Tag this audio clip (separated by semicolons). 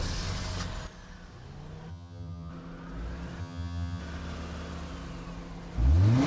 car; drive; engine; motor; starting